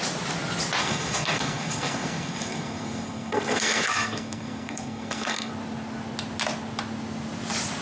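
Dogs' claws clicking and scrabbling on a hard floor as they chase a laser dot: scattered sharp clicks and light clinks, busiest about three and a half seconds in.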